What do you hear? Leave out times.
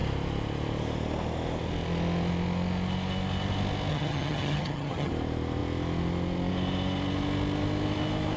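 RKS K-Light 202 motorcycle engine pulling away and accelerating through the gears. Its pitch rises in each gear and drops at each shift, several times over.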